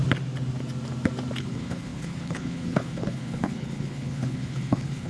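A basketball bouncing on an asphalt road: sharp, irregularly spaced thuds, about eight of them, over a steady low mechanical hum.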